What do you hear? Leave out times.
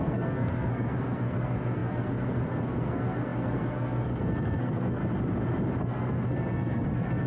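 A boat's engine running steadily under way, a constant low hum with a rush of wind and water over it.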